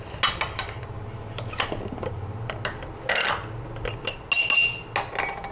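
Light taps and clinks of kitchenware against a ceramic serving plate, some ringing briefly, with a short hiss about three seconds in and the loudest clinks just before four and a half seconds in.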